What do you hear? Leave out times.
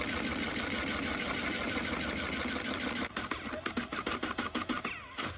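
An 18-volt cordless drill spins a fly cutter through an aluminum plate.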